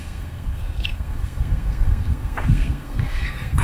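Wind buffeting the microphone as a steady low rumble while walking outdoors, with a few faint short clicks.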